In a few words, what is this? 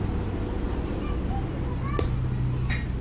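truck tyre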